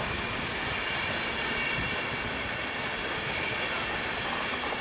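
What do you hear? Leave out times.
PKP Intercity EP09 electric locomotive and its passenger coaches running past on the rails: a steady rush of wheels on track.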